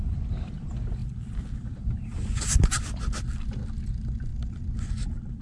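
Low steady rumble of a small fishing boat under way, with a short burst of hiss and sharp clicks between about two and a half and three and a half seconds in.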